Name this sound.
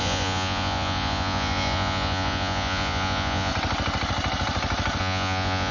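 power tiller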